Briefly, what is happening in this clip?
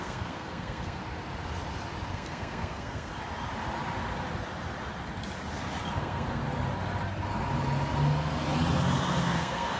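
Diesel fire trucks pulling out of a firehouse.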